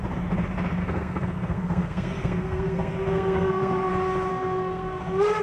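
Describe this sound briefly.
Narrow-gauge steam locomotive running toward the microphone under steam.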